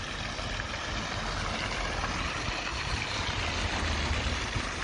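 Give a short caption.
Fountain jet spraying up and falling back into a pool basin: a steady splashing of water, with wind rumbling on the microphone.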